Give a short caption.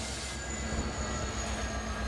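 Freight train rolling past on a curve. Steel wheels squeal in several long, steady high-pitched tones as the autorack cars go by, over the rumble and clatter of the cars.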